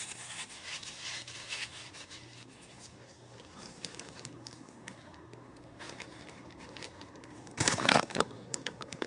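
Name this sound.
plastic bag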